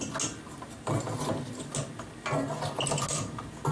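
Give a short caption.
Valves and their metal valve shields being pulled by hand from the sockets of a Marshall JCM 900 valve amplifier chassis: scattered clicks, clinks and short rattles of metal and glass.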